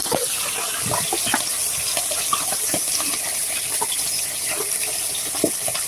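Small hariya river fish sizzling steadily in hot oil in a metal kadai, with a few sharp clicks of a metal spatula against the pan.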